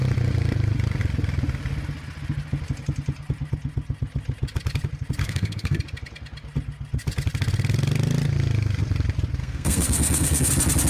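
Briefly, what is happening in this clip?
BMW R25/3's single-cylinder four-stroke engine with a soft exhaust note.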